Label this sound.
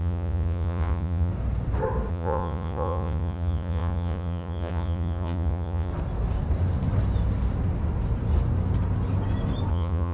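dog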